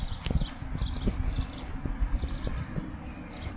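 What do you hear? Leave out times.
Footsteps of a person and a dog walking across concrete paving stones.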